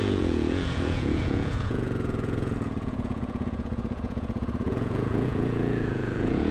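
Husqvarna dirt bike engine running at low speed from the rider's seat, revving up and back down right at the start, then holding steady, with another rise in revs near the end.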